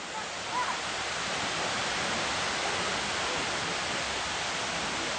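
Steady rush of a mountain stream running over rocks, fading in at the start and holding even throughout.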